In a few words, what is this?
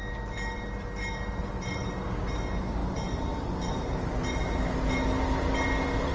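passenger train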